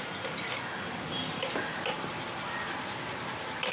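A few light, sharp clicks and taps of a sieve and utensils against the mixing bowl as dry flour and cocoa are sifted into cake batter by hand.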